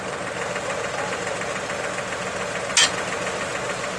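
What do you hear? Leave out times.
Tractor diesel engine idling steadily.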